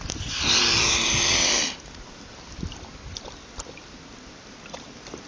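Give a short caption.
Mute swan hissing.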